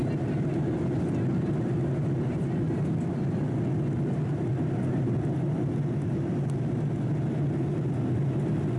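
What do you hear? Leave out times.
Steady cabin noise inside a Boeing 787-8 in flight: an even, low rush of engine and airflow noise that holds constant throughout.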